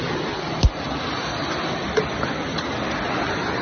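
Steady rush of a fast-flowing, rain-swollen river, with a single sharp knock about a second in.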